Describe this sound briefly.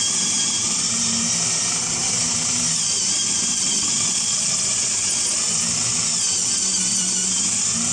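Small electric gear motor of a 3D-printed walking robot running steadily and driving its leg linkage.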